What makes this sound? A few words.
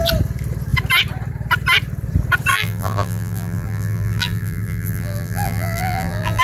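poultry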